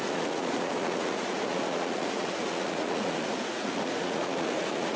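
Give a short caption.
Surf washing onto a sandy beach: a steady rushing noise that swells and eases slowly.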